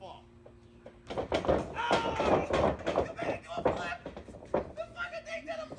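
Men's voices laughing and shouting start about a second in, mixed with a run of sharp thumps and slaps, then ease near the end.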